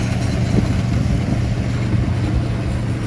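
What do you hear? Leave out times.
Riding lawn mower engine running steadily while cutting grass.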